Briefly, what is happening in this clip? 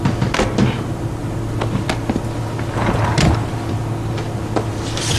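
Things being handled and set down on an office desk.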